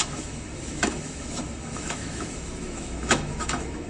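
Scattered light clicks and taps of a screwdriver tip against plastic parts inside an Epson L3110 inkjet printer's paper feed, probing around the paper sensor for a lodged foreign object, over a low steady hum.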